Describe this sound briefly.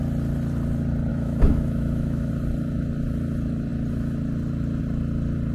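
Steady engine hum running throughout.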